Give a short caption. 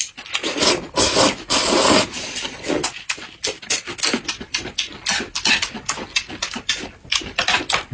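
Close-miked eating: wet chewing and slurping of noodles and soft food, many short, irregular mouth sounds.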